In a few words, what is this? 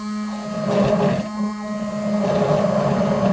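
immersion blender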